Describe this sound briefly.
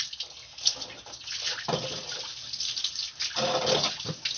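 Water from a garden hose splashing and spattering onto metal patio chairs and the wet floor beneath, a continuous hiss broken by irregular spatters.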